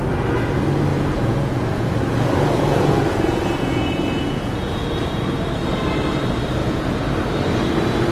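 Street traffic on a wet road: motor vehicles passing, a steady hum and hiss that swells slightly about two and a half seconds in.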